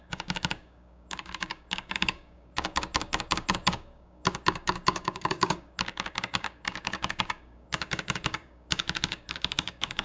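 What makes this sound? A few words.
keyboard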